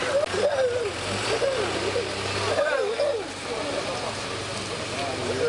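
A man speaking loudly into a microphone, his words unclear, over a steady low hum from an idling engine.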